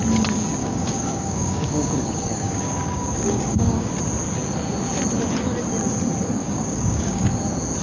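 Night insects trilling steadily at a high pitch over a low background rumble, with one dull thump about three and a half seconds in.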